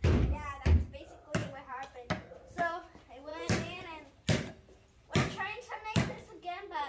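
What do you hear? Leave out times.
Basketball bouncing on a concrete patio: many sharp thuds at irregular intervals, under near-constant talking.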